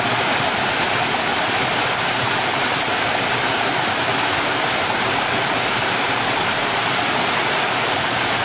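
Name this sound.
waterfall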